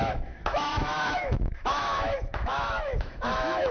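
A man's voice loudly chanting a string of drawn-out, shouted syllables in the manner of a football supporters' chant.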